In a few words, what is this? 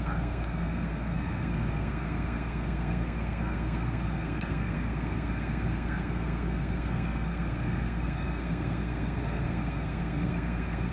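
fire engine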